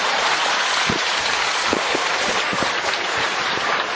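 Steady, dense noise like a crowd clapping, with scattered single claps or knocks standing out.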